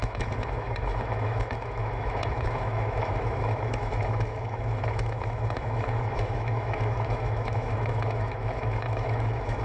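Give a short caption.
Steady wind rumble and tyre noise picked up by a handlebar-mounted GoPro on a moving bicycle.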